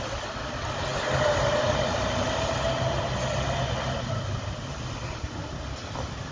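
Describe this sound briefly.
Fire engine pulling away down the street.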